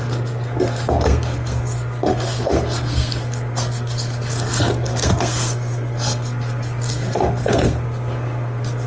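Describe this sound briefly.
A German shorthaired pointer gnawing and crunching on a beef bone.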